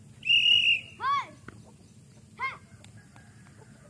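A single loud whistle blast about half a second long, followed by two short bird calls that rise and fall in pitch.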